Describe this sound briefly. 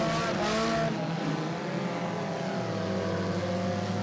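Several small-car engines revving hard at once, their pitch repeatedly rising and falling as the mini demolition-derby cars accelerate, back up and spin on the dirt.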